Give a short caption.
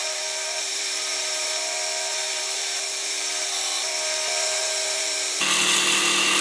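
A Ryobi 370 W belt and disc sander runs steadily as a laminated hardwood mallet handle is ground against its sanding belt.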